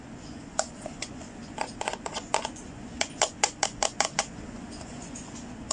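Hands handling a small hard-plastic toy handbag, making sharp clicks and taps. The clicks come mostly in a quick run through the middle, with a couple more near the end.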